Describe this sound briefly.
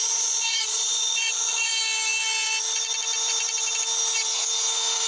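Handheld electric rotary engraving tool running with a steady whine, its bit scratching lines into a dark stone slab in clusters of short, quick strokes.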